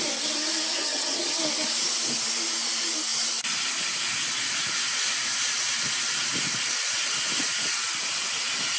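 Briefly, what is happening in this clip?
Handheld electric angle grinder with a sanding attachment abrading pine wood: a steady hiss of grit on wood over the motor's hum.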